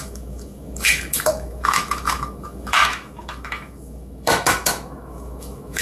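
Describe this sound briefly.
Eggs being cracked into a glass measuring cup: a series of sharp cracks and crunches of eggshell, coming in several separate clusters.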